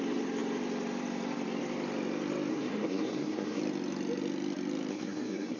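Sport motorcycle's inline-four engine idling steadily.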